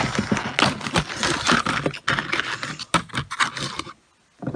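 A plastic bag of small screws being handled, crinkling, with many small clicks as the screws rattle against each other. The sound cuts out completely for a moment a little after four seconds in.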